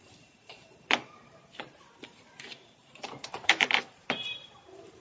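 Plastic clicks and knocks as the Symphony air cooler's side pad panel is fitted back onto the cooler body: a single sharp knock about half a second in, then a quick flurry of clicks between about three and three and a half seconds in.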